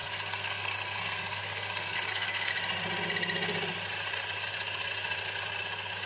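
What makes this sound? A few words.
lathe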